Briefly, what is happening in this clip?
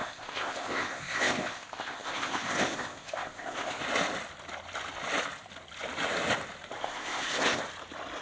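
Water being bailed from a shallow muddy pond with a plastic basin.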